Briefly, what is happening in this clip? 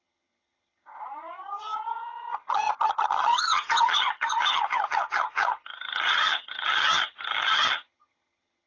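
Green pigeon (punai) call played as a hunting lure, loud.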